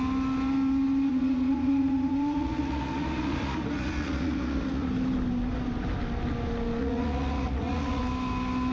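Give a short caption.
Legend car's Yamaha four-cylinder motorcycle engine at racing speed, heard from inside the cockpit. Its pitch climbs slowly.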